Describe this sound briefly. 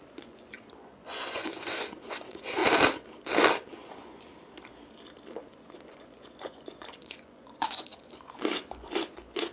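Close-miked eating of Buldak stir-fried ramen noodles.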